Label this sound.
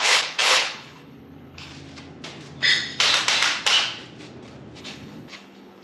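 drill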